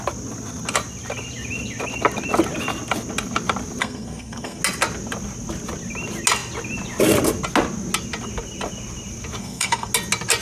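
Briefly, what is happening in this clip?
Hand tools working the bolts that secure the engine's cover.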